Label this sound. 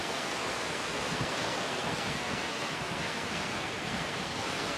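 ocean waves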